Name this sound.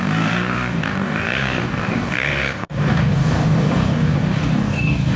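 dirt bike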